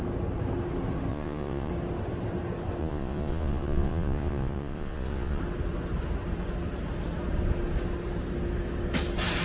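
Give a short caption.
Inside a San Francisco Muni electric trolleybus: a steady low rumble with a constant hum.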